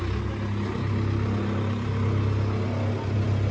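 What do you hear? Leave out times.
Backhoe loader's diesel engine idling steadily, with an even low drone.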